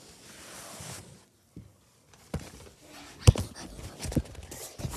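A brief hush, then a series of sharp thumps and knocks, the loudest about three and a half seconds in.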